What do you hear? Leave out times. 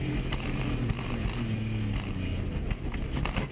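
Rally car engine heard from inside the cabin under hard acceleration on a dirt stage.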